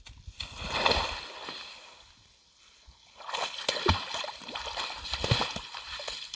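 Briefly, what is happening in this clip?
A golden retriever's paws and muzzle breaking thin ice and sloshing in icy slush water at a hole in a half-melting pond. The sound comes in bursts of crackling and sloshing.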